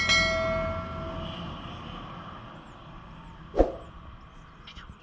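A mouse-click sound and a bell ding from a subscribe-button overlay: two quick clicks, then a bright bell tone that dies away over a second or so. A single sharp thump comes about three and a half seconds in, over low outdoor background noise with faint bird chirps.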